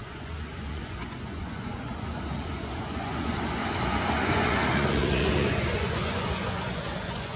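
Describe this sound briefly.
A motor vehicle passing by.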